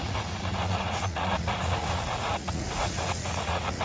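Freight train cars rolling past on the rails: a steady rumble with irregular sharp clicks from the steel wheels on the track.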